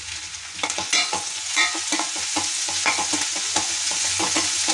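Sliced onions, green chillies and ginger sizzling in oil in a stainless steel kadai as turmeric and rock salt are stirred in. A spoon scrapes and clinks against the steel pan repeatedly from about a second in, over a steady sizzle.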